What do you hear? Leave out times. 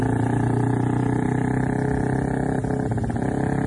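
Motorcycle with a loud aftermarket BSS exhaust being ridden.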